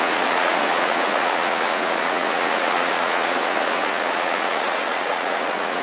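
Ocean surf as a steady rushing wash, with no single breaking wave standing out.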